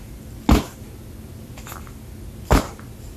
Sound effects > Objects / House appliances
SPRTField-Samsung Galaxy Smartphone, MCU Baseball, Catch with Mitt Nicholas Judy TDC
A baseball being catched with a mitt.
ball, baseball, catch, foley, mitt, Phone-recording